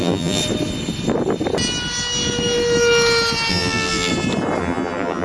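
Four electric ducted fans of a radio-controlled VC-10 model jet whining in flight over a steady rush of air. From about two seconds in, a clear multi-toned whine stands out and falls slowly in pitch for a couple of seconds before fading back into the rush.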